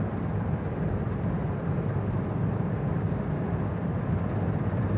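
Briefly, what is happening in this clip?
Dashmesh 9100 self-propelled combine harvester running steadily under way, its diesel engine and threshing machinery making a loud, even, low-pitched noise heard from the open operator's platform.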